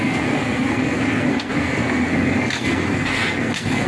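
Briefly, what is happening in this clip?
Masala-coated fish deep-frying in a wide karahi of hot oil: a steady, dense crackling sizzle.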